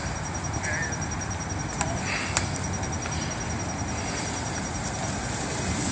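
Outdoor ambience: a steady low rumble under an insect's high, fast-pulsing trill, with a couple of faint short chirps.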